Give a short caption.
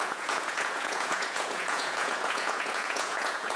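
Audience applauding: many people clapping, dense and steady.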